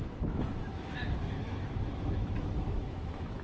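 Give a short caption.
Busy city-square street ambience: passers-by talking, footsteps on the paving, and a low rumble of traffic and trams.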